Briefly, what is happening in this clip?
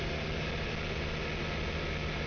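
Can-Am Maverick X3 side-by-side's turbocharged three-cylinder engine running at a steady cruising speed on pavement, with road and wind noise mixed in.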